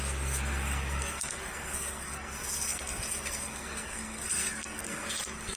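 Outdoor ambience: a steady low hum that cuts off just over a second in, then a single sharp click, then faint scattered ticks over a thin, high insect buzz.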